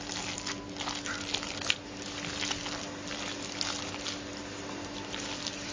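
A bare hand squeezing and mixing a thick, wet batter of grated potato, egg, gram flour and cornflour in a glass bowl: a run of irregular wet squelches.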